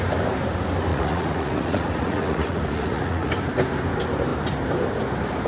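City street traffic: a steady rumble of cars and other vehicles, with a few faint scattered clicks.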